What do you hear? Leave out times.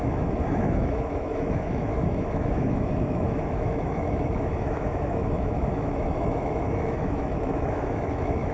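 Steady wind rush and tyre rumble from a BMX bike rolling along a paved street, picked up by a handlebar-mounted camera.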